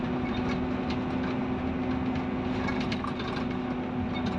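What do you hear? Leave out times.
Scania N230UD Omnidekka double-decker bus heard from inside the passenger saloon while under way: its diesel engine runs with a steady drone over road noise, with scattered rattles and clicks from the interior fittings.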